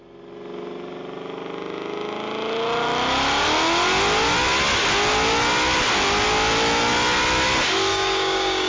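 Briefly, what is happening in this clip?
A car engine revving as it approaches and speeds past, its pitch climbing.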